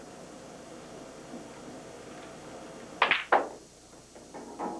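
Pool shot: two sharp clicks about a third of a second apart, the cue tip striking the cue ball and the cue ball hitting an object ball, about three seconds in. A few softer knocks of the balls follow near the end.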